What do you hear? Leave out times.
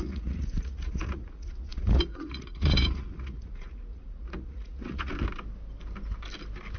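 Great tits and blue tits landing at a plate of pine nuts close to the microphone: irregular wing flutters, pecks and clicks.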